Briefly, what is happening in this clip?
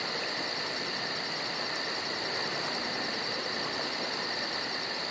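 Crickets chirping in a steady chorus.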